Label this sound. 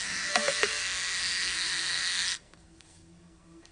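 beard trimmer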